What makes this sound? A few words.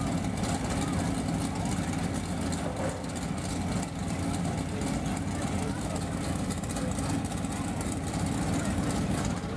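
race car engine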